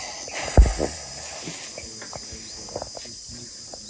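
An elephant grazing: small rustling and tearing sounds of grass, with a single heavy low thump about a second in, over a steady high drone of insects.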